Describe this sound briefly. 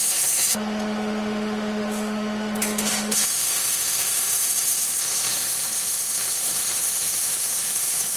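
Wire-feed welder tack-welding steel pipe to a steel base plate.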